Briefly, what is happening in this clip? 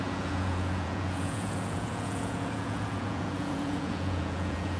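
Diesel engines of tracked excavators, a Volvo and a Cat, running steadily with a low hum.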